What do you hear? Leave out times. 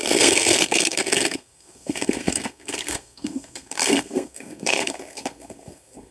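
Handling of a Louis Vuitton Passy chain bag.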